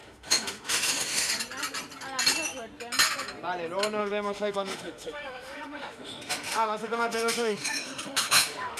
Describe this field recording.
This audio shows the different sounds that we can hear in the snack bar of the Faculty of Philosophy of the University. You can hear: - Waiter / Client talking, - Dish, Glass, and Cutlery noises, - Coin noise, - Background Voices, - Dishwasher, Gear: - Zoom h4n, - Cristina Ortiz Casillas, - Erica Arredondo Arosa, - Carlos Segura García